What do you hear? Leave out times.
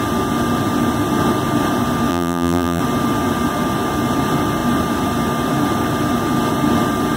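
Steady background hum and hiss of a quiet room with a thin, unchanging high whine; no distinct sounds stand out.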